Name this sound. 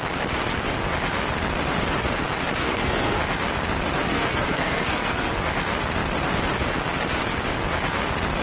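rain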